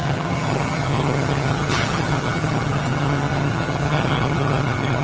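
New York City subway train running in the station: a steady low hum and rumble, with a brief hiss about one and a half seconds in.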